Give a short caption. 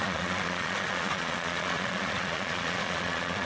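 John Deere X9 tracked combine harvester running under load while harvesting wheat: a loud, steady drone of engine and threshing machinery with an even low hum.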